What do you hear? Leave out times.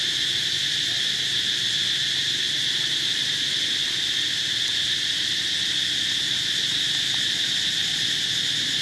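Steady, unbroken high-pitched chorus of insects, an even buzzing drone that does not let up.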